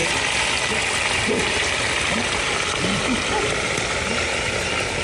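Fish pieces deep-frying in a wide pan of bubbling oil: a steady sizzle.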